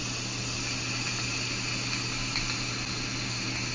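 Youde Goblin Mini rebuildable tank atomiser hissing steadily through a long draw, its coil firing at 37.5 watts on a build reading about 0.25 ohm. A small click comes about two and a half seconds in.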